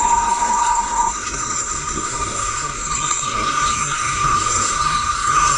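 Cicadas singing in several steady, unbroken high tones; one lower tone stops about a second in. A short run of quick high chirps comes about three seconds in.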